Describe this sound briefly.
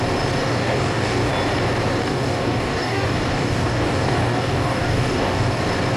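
Steady loud drone of ship engine-room machinery, an even hum that does not change.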